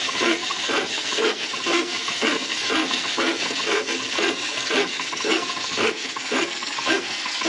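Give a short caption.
Drum-type drain cleaning machine running, its steel cable turning inside a kitchen sink drain line to clear a grease clog.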